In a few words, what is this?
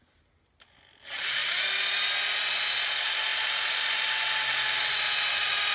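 electric drill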